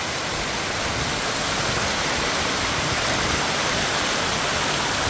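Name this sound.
stream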